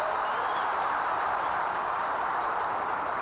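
Audience applause in a hall: many people clapping together in a steady, dense patter.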